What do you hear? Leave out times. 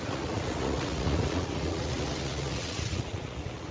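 Atlantic Ocean surf breaking and washing over rocks along a rocky shore, with a low rumble of wind on the microphone.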